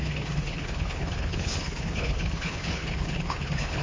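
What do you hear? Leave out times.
Mobile crane's diesel engine running steadily with a constant low hum while it holds a heavy load on its boom.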